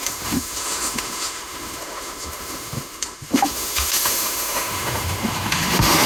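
African elephants moving close to the microphone in dry grass: scattered soft rustles and clicks. Near the end a loud rush of noise as an elephant's trunk tip comes right up to the microphone.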